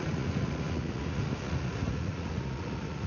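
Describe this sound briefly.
Motorcycle riding along at speed: a steady rush of wind over the microphone with the engine's hum underneath, its pitch drifting slowly.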